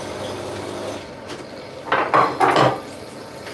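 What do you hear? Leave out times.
Dishes and cutlery clinking in scattered bursts.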